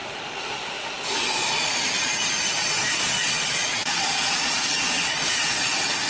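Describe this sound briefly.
Rough scraping and rubbing of a wooden spatula spreading glue across the faces of wooden blocks, in long stretches that start and stop abruptly, with a quieter steady background between them.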